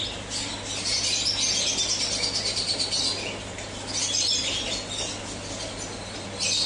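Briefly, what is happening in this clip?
Small birds chirping and twittering almost continuously, with short pauses, over a steady low hum.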